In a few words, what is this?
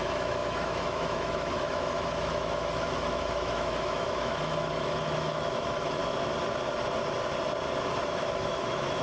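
milling machine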